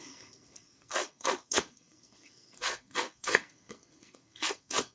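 Scissors cutting through cardstock: about nine short snips, in three quick runs of three.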